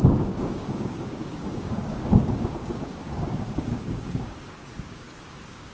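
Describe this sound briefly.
Thunder rolling over steady rain.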